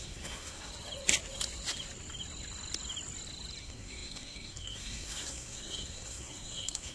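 Night insects chirping: a steady high-pitched trill, with a second insect's short chirps repeating a little faster than once a second. A single sharp click about a second in.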